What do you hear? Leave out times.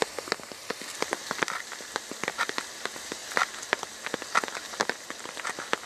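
Rain pattering: a steady hiss with scattered sharp drop ticks.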